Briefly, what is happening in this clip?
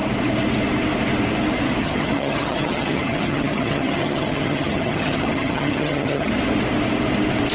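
Steady mechanical hum of a ceiling fan running, with a few sharp clicks from a tripod's legs and locks being handled and extended.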